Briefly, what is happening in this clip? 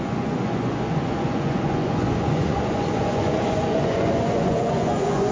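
Kintetsu 1252-series electric train pulling out of the station and accelerating past at close range. Its traction motors whine in several rising tones over the running noise of the wheels on the rails.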